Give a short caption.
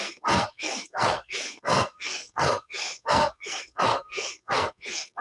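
Rapid rhythmic breathing close to a microphone.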